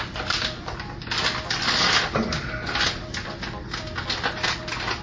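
Plastic bag of frozen raspberries crinkling and rattling as it is handled and opened: a quick, irregular run of clicks, with a louder rustle about one and a half seconds in.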